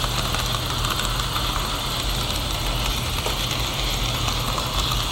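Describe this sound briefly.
HO scale model train running along the track: a steady mechanical whir and rattle of the motor and wheels on the rails.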